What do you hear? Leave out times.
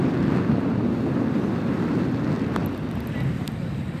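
Steady wind buffeting the phone microphone on a yacht's deck, with sea water washing past the hull underneath, and a few faint clicks.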